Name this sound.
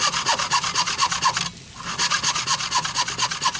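hand saw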